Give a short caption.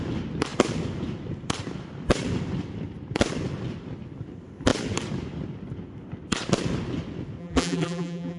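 An 88-shot Folkor "Lucks Out" consumer firework cake firing.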